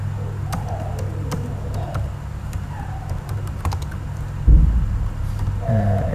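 Typing on a computer keyboard: scattered, irregular key clicks. A single dull thump, the loudest sound, comes nearly four and a half seconds in.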